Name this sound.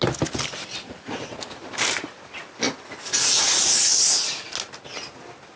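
bird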